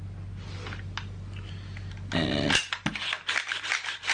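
AR-15 pistol being cleared: the charging handle is pulled and the bolt worked and locked back, giving a short handling rustle and then a rapid run of sharp metallic clicks and clacks in the last two seconds.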